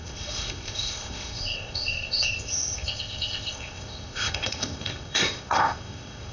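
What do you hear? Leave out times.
Lie-Nielsen No. 62 low angle jack plane rubbing and scraping on a board edge.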